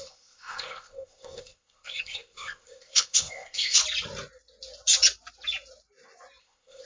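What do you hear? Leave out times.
Budgerigars chattering in an aviary: short, harsh chirps and squawks in scattered bursts.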